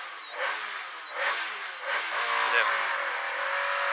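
Škoda 130 LR rally car's rear-mounted four-cylinder engine revving hard as the car launches from a standing start, heard from inside the cabin. Its pitch climbs and falls back about four times in quick succession, with each shift up through the gears, then settles into a steadier, slowly rising pull.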